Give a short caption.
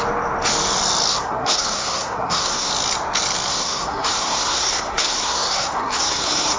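Aerosol spray can of automotive clear coat rattling as it is shaken.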